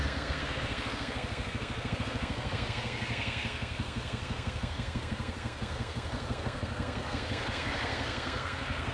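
Motorcycle engine idling with a steady, even pulse while the bike is eased into a parking spot.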